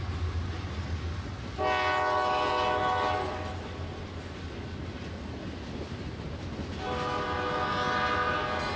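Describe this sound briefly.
Freight diesel locomotive's air horn sounding a series of blasts for the grade crossing.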